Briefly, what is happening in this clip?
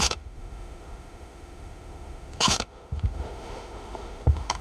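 Airsoft rifle fired in single shots, each a short sharp pop, six loud ones at uneven intervals with a couple of fainter pops between them.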